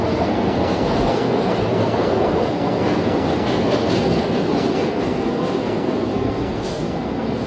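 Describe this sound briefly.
New York City subway train running along an underground station platform: a steady loud rumble of steel wheels on rail.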